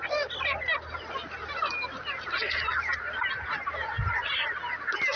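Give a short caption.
A flock of chickens clucking and calling, with many short calls overlapping all the time.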